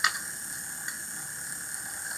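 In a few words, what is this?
gear mechanism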